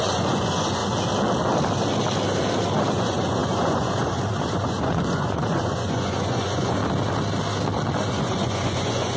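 Longtail boat engine running steadily at speed with a constant low drone, mixed with the rush of water spraying along the hull.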